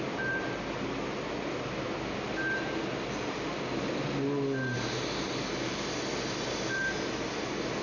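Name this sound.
background noise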